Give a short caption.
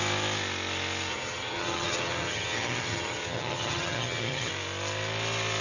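Four-stroke backpack brush cutter (a Chinese-made Honda-type engine) running while cutting tall grass and weeds, its engine speed rising and falling as the blade bites into the growth.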